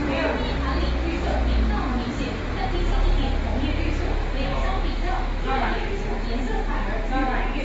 Sec., Zhongshan Rd., Su’ao Township - In the restaurant
Inside the restaurant, TV news sound, Zoom H4n+ Soundman OKM II